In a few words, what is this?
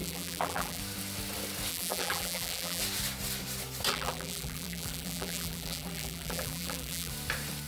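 frying pan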